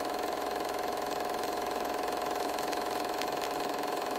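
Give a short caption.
A steady machine-like hum made of several held tones, with faint scattered clicks and crackles over it.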